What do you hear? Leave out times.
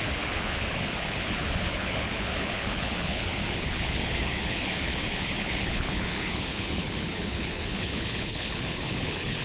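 Steady rush of water from the Ouzoud waterfalls pouring into their plunge pool.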